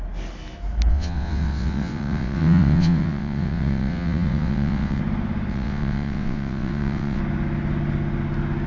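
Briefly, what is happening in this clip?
Class 156 Sprinter diesel multiple unit heard from inside the carriage, its underfloor Cummins diesel engine running with a steady low drone as the train travels along.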